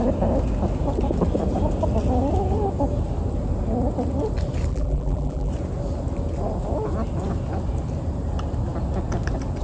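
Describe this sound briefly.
Chickens clucking and calling to one another in short, broken calls while they forage.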